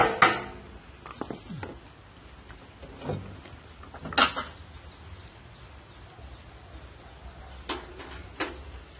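A rhythmic percussive tune of ringing strikes that ends about half a second in, followed by a few scattered single knocks and clunks over a faint background.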